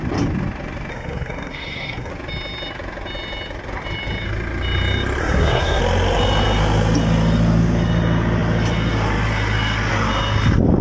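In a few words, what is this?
reversing alarm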